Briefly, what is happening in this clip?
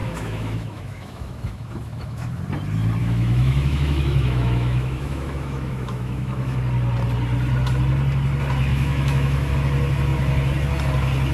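Diesel engine of a dump truck loaded with soil, pulling slowly under load.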